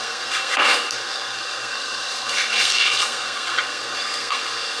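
Kitchen knife trimming tomatoes on a cutting board: one sharp knock of the blade on the board just under a second in, a stretch of soft cutting, and a few light taps.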